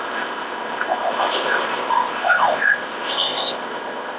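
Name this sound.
bird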